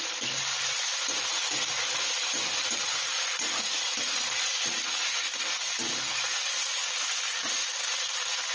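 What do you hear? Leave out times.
Vegetables sizzling in hot oil in a pan, stirred with a metal spatula.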